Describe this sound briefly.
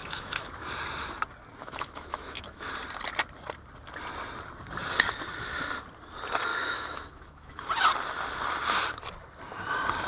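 Close rustling and scraping of a nylon bag and a plastic box of fishing lures being handled, with scattered small clicks and knocks, over a steady rushing background noise.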